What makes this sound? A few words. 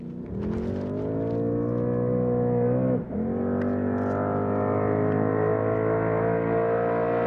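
race car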